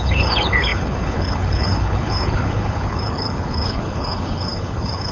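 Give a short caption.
Crickets chirping steadily, a stream of short high chirps over low background noise.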